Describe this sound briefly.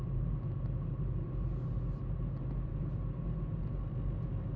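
Car driving at speed on an open road, heard from inside the cabin: a steady low rumble of engine and tyres.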